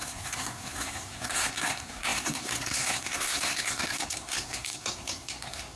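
Foil spice packet crinkling and crackling as it is squeezed and shaken to empty biryani masala powder into a bowl: rapid, irregular crackles that thicken after a second or so and die away near the end.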